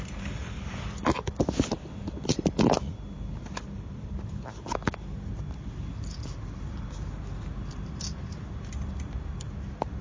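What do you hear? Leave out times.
Close handling noise on the phone: a few sharp knocks and rustles right at the microphone.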